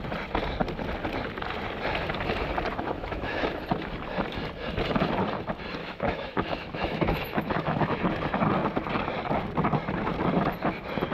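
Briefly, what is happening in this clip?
Mountain bike riding down a rough, rocky trail: continuous tyre and drivetrain noise with frequent knocks and rattles as the bike hits rocks, and wind on the microphone.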